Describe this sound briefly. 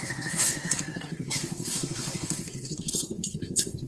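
Small engine running steadily with a fast, even pulse.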